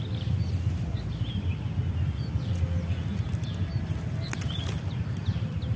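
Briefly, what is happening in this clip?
Small birds chirping repeatedly in short, quick notes over a low steady rumble.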